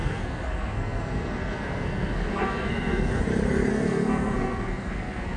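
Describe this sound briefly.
Steady road traffic noise from passing cars, vans and motorcycles.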